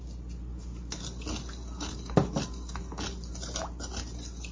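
A spoon stirring coarse sea salt into water in a glass bowl: faint scraping and light clicks as the salt dissolves, with one sharper tap against the bowl about two and a half seconds in.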